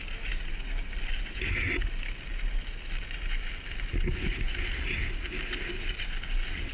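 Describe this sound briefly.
Kicksled runners gliding and scraping over packed snow, a steady rushing hiss with a few short knocks and bumps.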